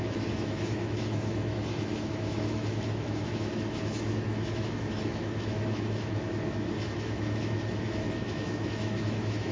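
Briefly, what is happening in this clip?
Steady drone of a kitchen extractor-hood fan, with a few faint crunches from someone chewing.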